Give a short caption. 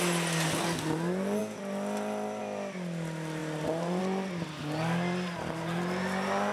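Rally car engines at full throttle, revs climbing and dropping again and again with gear changes and lifts as the cars pass one after another.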